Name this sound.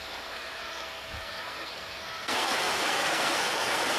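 stream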